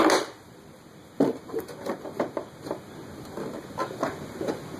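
Small plastic objects knocking and clattering in a wooden drawer as a toddler rummages: one loud clatter right at the start, then a run of light clicks and taps, softer toward the end.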